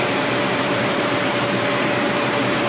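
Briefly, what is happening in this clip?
Roughing ball end mill cutting a Ti-6Al-4V titanium blisk on a CNC mill-turn machine under flood coolant: a steady hiss and machine noise with a high steady whine.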